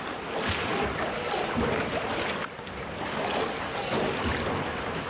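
Water splashing and swishing around a small rowed wooden boat, with surges about once a second as the oars stroke. A single sharp click about two and a half seconds in.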